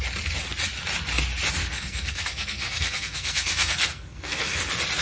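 Makeup brush scrubbed rapidly back and forth in a napkin damp with micellar water: a faint, fast scratchy rubbing that pauses briefly about four seconds in.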